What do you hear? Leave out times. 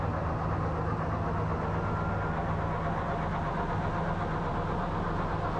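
An engine running steadily at a constant speed, under the continuous rush of cranberries pouring off the elevator onto the pile in a dump truck bed.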